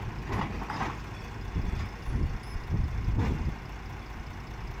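Kobelco SK200 crawler excavator's diesel engine running as the machine drives its steel tracks up onto a lowboy trailer, with a few clanks from the tracks on the trailer deck over the steady engine rumble.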